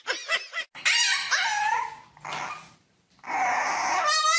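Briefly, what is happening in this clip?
French bulldog puppy whining and yipping: a run of short high cries.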